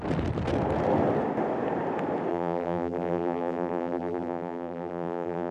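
Strong storm wind buffeting the microphone: a rushing noise that comes in suddenly with a few crackles, then holds steady.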